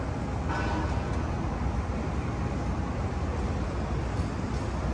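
Steady city traffic noise, with a brief higher-pitched sound about a second in.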